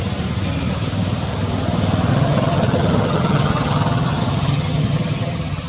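A motor engine running, growing louder about two seconds in and fading away near the end.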